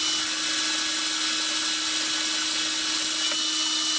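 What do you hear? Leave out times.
Metal lathe running at a steady speed, its motor and gearing giving a steady whine with a held low hum, while the cutting tool turns an aluminum spacer. A few fainter tones come and go over the steady sound.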